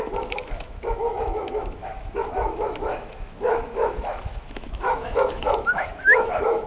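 A dog barking in quick runs of short barks, with a brief high yelp about six seconds in and a low rumble underneath.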